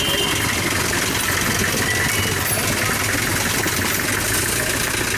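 A vehicle engine running steadily at low speed, close by.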